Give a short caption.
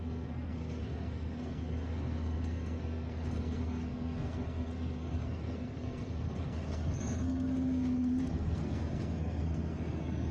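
A double-deck bus's diesel engine and air compressor running, heard from the upper deck while driving: a steady low drone with a louder hum that swells and fades several times.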